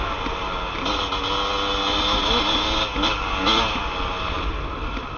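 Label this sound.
dirt bike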